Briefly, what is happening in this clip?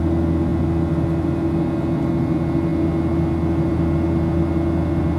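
Steady low drone inside the cabin of a Boeing 737-800: its jet engines and air system humming at an even level, with no rise or change.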